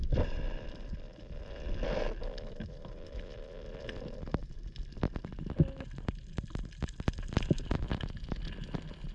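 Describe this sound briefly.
Muffled underwater sound heard through a head-mounted GoPro on a freedive: a continuous low water rumble with many scattered short clicks.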